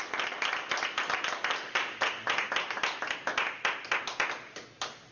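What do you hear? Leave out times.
A small audience applauding.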